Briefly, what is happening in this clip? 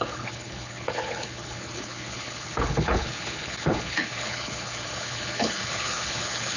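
Chicken strips sizzling in a stainless steel pan of frying pancetta, onions and garlic as they are stirred in, the sizzle growing louder. Sharp knocks of wood against the pan from the cutting board and wooden spoon come through it.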